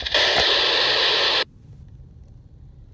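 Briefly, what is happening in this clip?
Two-way radio voice transmissions through a handheld scanner's speaker.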